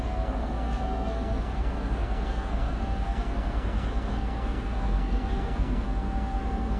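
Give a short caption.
Tokyo Metro 02 series subway car running between stations, heard from inside the passenger car: a loud, steady rumble of wheels on rail with a thin steady whine above it.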